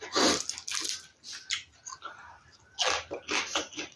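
Mouth sounds of eating rice and fried fish by hand, close to the microphone: chewing, lip smacks and finger-licking. The sounds come in short irregular clicks, loudest about half a second in and again around three seconds in.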